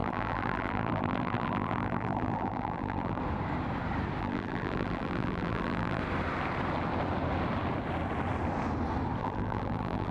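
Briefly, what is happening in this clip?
Steady, loud outdoor rumble with no distinct events.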